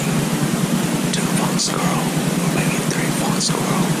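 A man whispering softly, with a few sharp hissing 's' sounds standing out.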